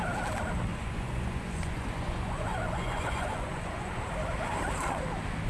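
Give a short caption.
RC scale crawler's Axial 27T brushed electric motor and geared drivetrain whirring, its pitch wavering up and down with the throttle as the truck crawls up rock.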